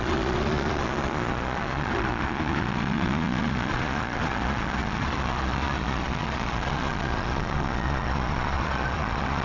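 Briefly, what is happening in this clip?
Steady road traffic noise: a continuous hiss of passing vehicles over the low hum of engines.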